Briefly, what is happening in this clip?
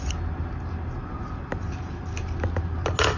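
Food-preparation handling sounds.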